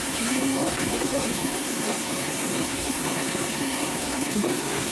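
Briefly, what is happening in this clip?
People talking.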